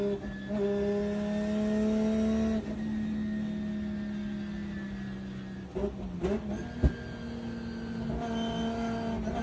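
Drift car engines held at steady high revs through a tandem drift, heard from inside the chase car's cabin. A little past halfway the engine note dips and recovers, with a sharp knock just after.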